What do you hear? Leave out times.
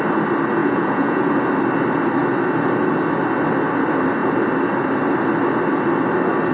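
Steady, loud mechanical drone with an even rushing hiss, like a running blower or heater.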